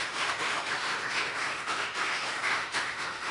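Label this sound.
applause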